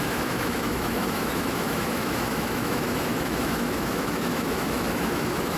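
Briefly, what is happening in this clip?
LIRR M9 electric multiple-unit train pulling out and rolling away over the rails. A steady low rumble of wheels and motors runs throughout, with faint high whines and wheel squeal that glide in pitch.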